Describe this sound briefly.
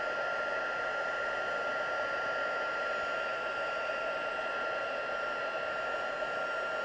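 Stampin' Up! heat tool running steadily, a hair-dryer-like rush of air with a thin, steady high whine from its fan, blowing hot air to dry damp ink on tissue paper.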